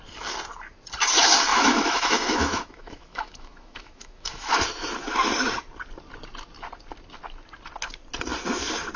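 A person slurping wide Chinese glass noodles three times, each a long, loud slurp about three seconds apart, with softer wet mouth noises in between.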